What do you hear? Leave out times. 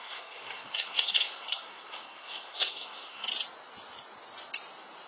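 Squirrel nibbling and rummaging at seeds and nuts in a food dish.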